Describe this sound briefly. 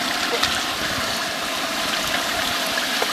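Meat simmering in sauce in a large aluminium pot over a wood fire: a steady bubbling hiss.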